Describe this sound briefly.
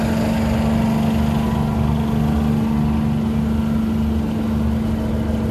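Diesel railcar set idling at a standstill: its underfloor engines give off a steady, unchanging hum.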